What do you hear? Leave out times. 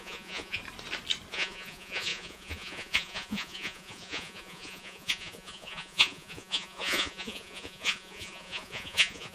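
Close-miked eating sounds: chewing and lip-smacking on mouthfuls of fried rice, egg and hotdog, with many short, irregular wet clicks.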